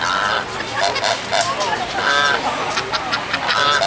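Geese honking repeatedly, short nasal calls coming about once a second.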